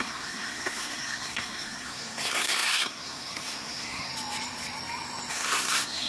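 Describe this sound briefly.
Metal multi-tool being handled: a Victorinox Swisstool Spirit's tools and pliers opened and closed, giving sharp metal clicks and short scraping slides at irregular intervals, about fifteen in all. A faint steady hum lies underneath.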